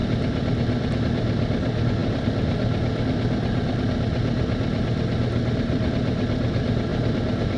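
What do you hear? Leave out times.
Motorcycle engines idling steadily in a group of stopped bikes, a continuous even running sound with no revving.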